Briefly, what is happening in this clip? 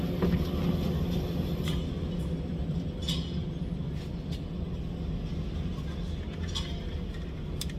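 Steady low rumble and hum of an indoor shooting range's ventilation, with a few light clicks as the AP5-P pistol is handled; no shot is fired.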